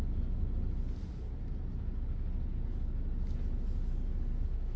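Diesel engine of a MAN TGX 18.480 truck idling steadily, heard from inside the cab as a low, even rumble, with a single click near the end.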